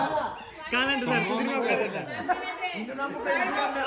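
Several people talking over one another in a room: lively overlapping chatter.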